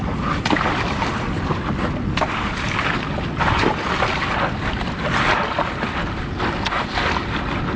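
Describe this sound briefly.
Gusty wind buffeting the microphone over the wash of surf on a rocky shore, with scattered knocks and clicks.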